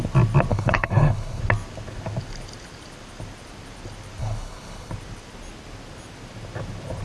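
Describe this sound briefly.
Kayak paddling: a double-bladed paddle dipping and splashing in the water, with sharp taps and dripping from the blades.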